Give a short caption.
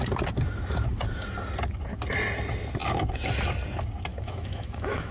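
Plastic wiring-harness plugs clicking and rattling as they are handled and fitted under a car's dashboard: a string of irregular sharp clicks and light rattles.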